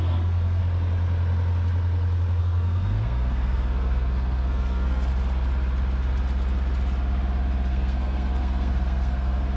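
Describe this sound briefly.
Small wooden fishing boat's engine running under way, a steady low hum whose pitch steps down and up several times as the throttle is changed.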